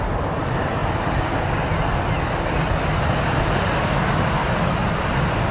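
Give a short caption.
Distant airliner jet engines running steadily as the plane taxis onto the runway to line up: a low, even rumble and hiss.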